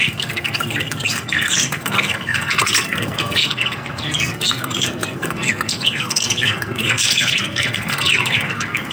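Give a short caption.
A flock of budgerigars chattering, with a dense, unbroken stream of short chirps and squawks.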